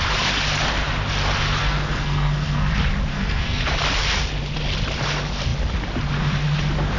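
Small boat's engine running steadily under way, with wind buffeting the microphone and water rushing past the hull; the rush swells a few times.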